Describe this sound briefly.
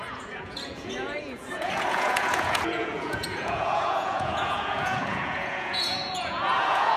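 Live college basketball game heard from the stands of a gym: spectators talking, a basketball dribbling on the hardwood court, and a few short louder bursts of crowd noise.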